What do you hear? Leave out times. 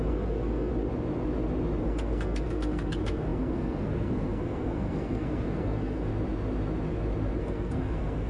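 Turboprop airliner's engines and propellers heard steadily from inside the cockpit as the aircraft rolls along the runway after landing, over a low rumble.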